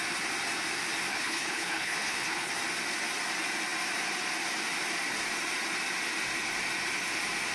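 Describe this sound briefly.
A large sawmill band saw running steadily, its motor and blade making a continuous even machine noise.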